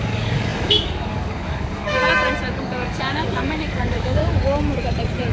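Busy city street traffic: a steady rumble of engines with vehicle horns honking, a short toot just over half a second in and a longer honk about two seconds in.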